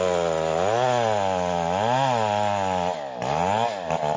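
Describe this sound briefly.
STIHL two-stroke chainsaw ripping lengthwise through a coconut log under load, its engine pitch wavering up and down continuously as the chain bogs and frees in the cut.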